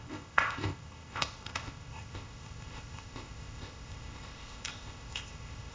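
A person biting into and chewing a crunchy candy corn Oreo sandwich cookie. One sharp crunch comes just under half a second in, followed by scattered softer crunches as he chews.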